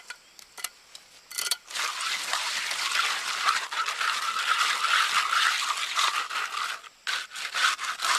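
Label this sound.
trowel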